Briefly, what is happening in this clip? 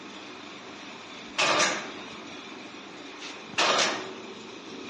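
Notebook wire-stitching machine running with a steady motor hum.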